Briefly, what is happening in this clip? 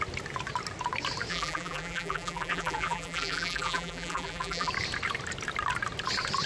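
Water welling up from a hole in a rusty metal plate and spilling over it.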